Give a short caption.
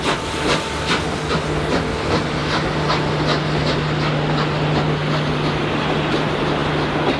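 Hudson steam locomotive R707 working hard.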